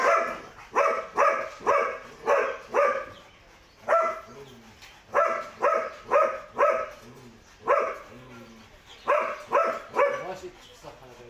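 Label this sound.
dog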